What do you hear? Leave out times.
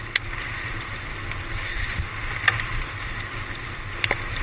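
Mountain bike riding fast over a rough dirt track, recorded from a camera mounted on the bike: a steady low rumble of tyres and wind on the microphone.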